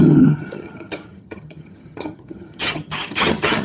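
Cordless impact wrench run in several short bursts, snugging nuts only lightly on a snowblower's handle assembly so as not to break them, with a few sharp clicks between the bursts.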